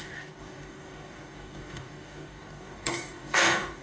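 Kitchen knife and small ceramic dish clattering on a worktop: a short knock at the start, then two quick clatters about three seconds in, the second the loudest.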